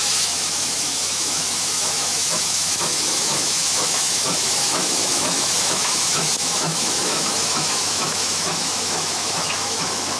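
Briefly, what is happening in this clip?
C11 steam locomotive train passing at low speed, steam hissing from the open cylinder drain cocks over the rumble and clatter of the wheels. It grows steadily louder as the engines draw close and go by.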